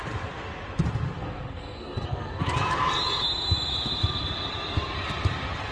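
Volleyball hits and bounces on an indoor court, a sharp hit about a second in and fainter thuds later, with the sound getting louder and busier from about halfway, in an echoing sports hall.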